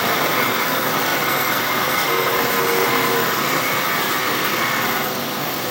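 Steady whooshing machine noise with faint whining tones that fade in and out.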